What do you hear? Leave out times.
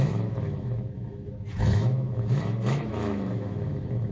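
A 2005 Cadillac Escalade's 6.0-litre V8 revved in a series of quick throttle blips, the pitch rising and falling with each.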